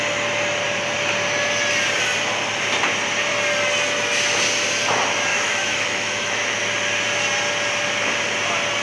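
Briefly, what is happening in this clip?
Steady running noise of a PUR glue door-panel laminating line: an even, loud whirring hiss with a steady mid-pitched hum tone held through it.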